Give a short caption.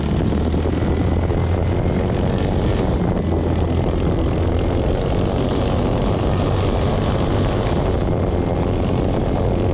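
Single-axle two-wheel tractor's engine running steadily as the machine drives along, a loud even drone with no change in speed.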